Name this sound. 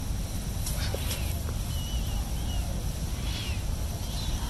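bird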